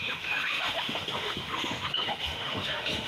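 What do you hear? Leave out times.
Free-ranging chickens clucking.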